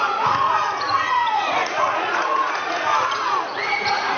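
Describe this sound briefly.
Basketball game sound in a gym: sneakers squeaking on the hardwood court in short gliding chirps, the ball bouncing, and players' and spectators' voices echoing through the hall.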